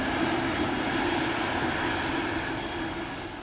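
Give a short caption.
Antonov An-225 Mriya's six turbofan engines at takeoff power.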